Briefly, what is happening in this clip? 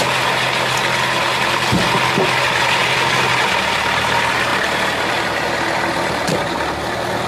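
A car approaches and pulls up.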